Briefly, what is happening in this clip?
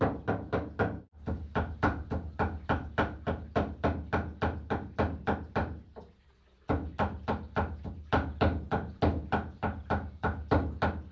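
Kitchen knife shaving thin slices off a fresh bamboo shoot.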